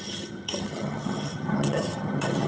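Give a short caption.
A spoon scraping crumbly roasted-flour filling out of a metal pot.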